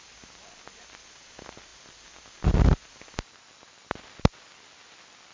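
Run-out of an old film soundtrack over blank leader: faint hiss with scattered clicks. About two and a half seconds in comes a short, loud thump, followed by three sharp pops.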